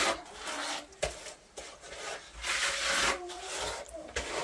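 Scraping strokes, three of them a few seconds apart, with faint voices between.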